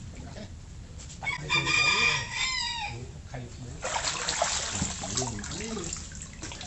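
A rooster crows once, about one and a half seconds in: one long call that drops in pitch at the end. From about three and a half seconds in, a steady rush of noise follows.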